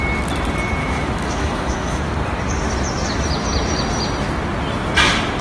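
Steady low outdoor background rumble, with a bird giving a quick run of short high chirps around the middle and a single sharp knock near the end.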